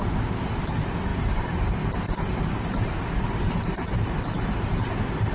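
Computer mouse and keyboard clicks: about a dozen short, sharp clicks scattered irregularly, often in quick pairs or threes, over a faint low background hum.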